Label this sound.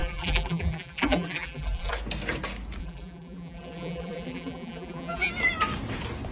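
kitten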